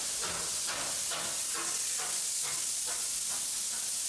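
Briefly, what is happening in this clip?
Steam locomotive 3801, a streamlined NSW C38 class 4-6-2, running slowly into the platform.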